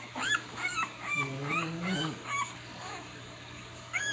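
Two-week-old American Bully puppy crying in short, high-pitched squeals, a few a second at first, then a pause and one longer cry near the end.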